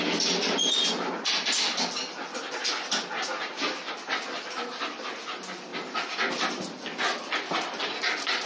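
A dog panting, with many short clicks and taps throughout and a few louder bursts about a half to one and a half seconds in.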